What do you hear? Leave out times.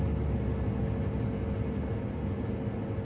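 Samsung front-loading washing machine running, its motor turning the drum with a steady low hum and a few held tones.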